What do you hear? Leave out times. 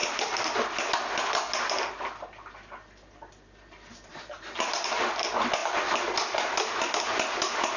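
Hot water sloshing and splashing inside a plastic homebrew pressure barrel as it is shaken hard, in quick rattling strokes.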